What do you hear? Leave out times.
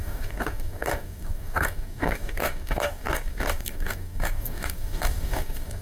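Close-up crunching and chewing of roasted almonds eaten with spoonfuls of ice cream: a run of many quick crisp cracks as the nuts are bitten.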